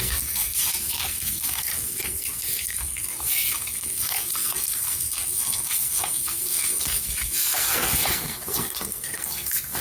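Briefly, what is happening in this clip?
Dogs chewing dry kibble: faint, irregular crunching and biting.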